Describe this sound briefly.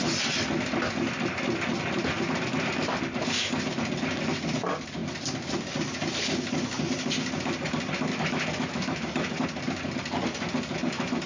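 A gas torch hisses steadily on molten sterling silver in the crucible.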